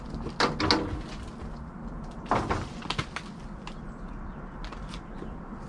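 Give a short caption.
Plastic seed trays full of soil being slid and lifted on a wooden bench: scattered light clicks and a few louder knocks and scrapes.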